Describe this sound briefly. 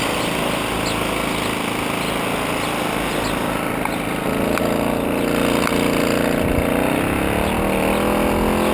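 VéloSoleX moped's small two-stroke engine running under way.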